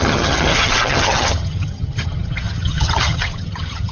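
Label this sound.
water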